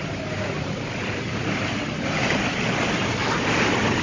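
Hollow plastic ball-pit balls rustling and clattering together as they are pushed about, a steady rustle that grows a little louder in the second half.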